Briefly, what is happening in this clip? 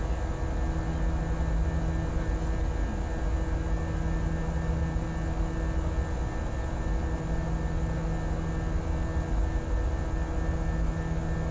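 Steady cabin noise of an airliner climbing after takeoff.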